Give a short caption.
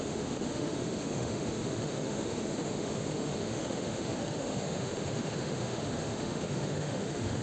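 Fast mountain stream rushing white over boulders below a bamboo footbridge.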